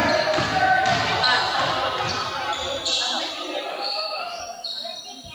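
A basketball bouncing a few times on a hardwood gym floor as a player dribbles at the free-throw line, with faint voices of players and spectators.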